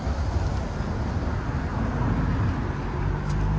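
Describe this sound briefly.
Road traffic on a town street: a steady rumble of car engines and tyres.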